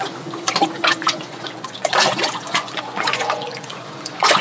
Lithuania - Yacht Club
Recordist: Raimonda Diskaitė
Description: Near the yacht club on the coast of the lagoon. Floating boats, dogs barking and random passengers talking. Recorded with ZOOM H2N Handy Recorder.